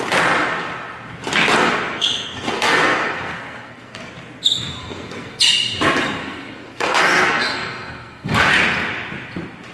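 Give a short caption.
A long squash rally on a glass court.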